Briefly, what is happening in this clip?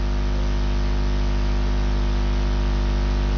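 Steady electrical mains hum on the recording.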